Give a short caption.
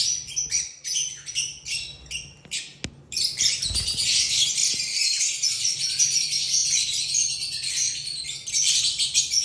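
Lovebirds chattering.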